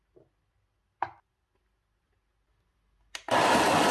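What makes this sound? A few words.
coffee grinder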